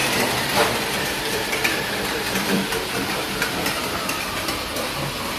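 Non-motorised dog slat treadmill running under a galloping Belgian Malinois: a steady mechanical clatter of the belt slats and rollers, with many faint ticks.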